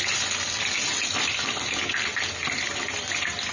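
Pieces of catla fish frying in hot mustard oil in a kadai: a steady sizzle with frequent small crackling pops.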